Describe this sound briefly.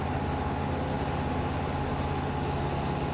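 A small ultralight aircraft's engine and propeller running steadily in flight, heard from inside the cockpit, with a steady hum of engine tones.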